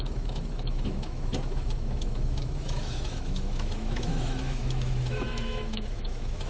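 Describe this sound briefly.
Dashcam audio from inside a car driving slowly in traffic.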